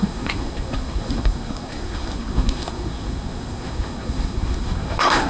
6125 Habitat dr. - Dogs eating bones
Dogs eating bones
CO, USA, 30 January 2013